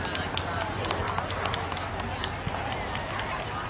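Running footsteps of a handler jogging a Briard across grass, over spectators' low chatter and a steady low hum.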